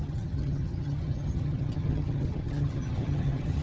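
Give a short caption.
Car driving through city streets, heard from inside the cabin: a steady low rumble of engine and tyre noise.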